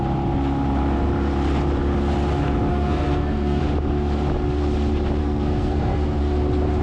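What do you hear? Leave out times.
Small tiller outboard motor on an aluminium dinghy running steadily under way, with wind on the microphone and water rushing past the hull.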